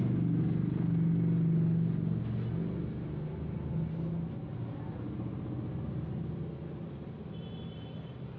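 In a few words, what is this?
vehicle engine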